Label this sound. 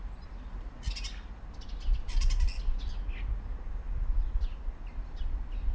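birds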